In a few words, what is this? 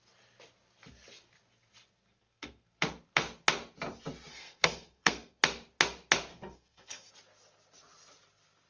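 hammer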